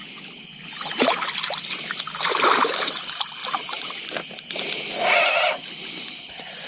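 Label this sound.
fishing reel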